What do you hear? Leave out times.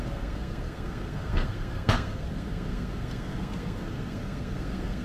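City street ambience: a steady low rumble of traffic.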